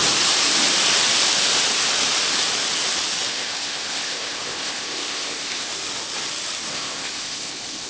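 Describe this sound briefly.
Beef steak searing on a teppanyaki steel griddle.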